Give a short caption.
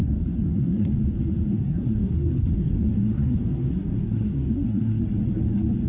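Steady low rumble inside the cabin of a Boeing 777-300ER during landing.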